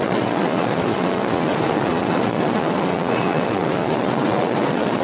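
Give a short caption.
A mountain river's water rushing in a steady, unbroken roar.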